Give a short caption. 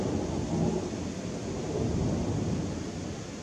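Thunder rolling and rumbling over steady rain hiss.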